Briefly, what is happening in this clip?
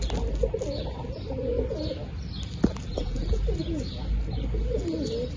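Goat kid biting and chewing crisp Swiss chard stalks, a run of small crunching clicks, while doves coo repeatedly in the background.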